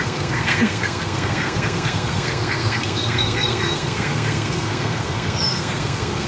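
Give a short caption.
Ducks calling.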